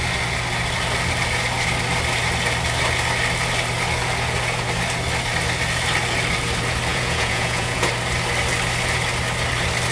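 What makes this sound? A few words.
grain pouring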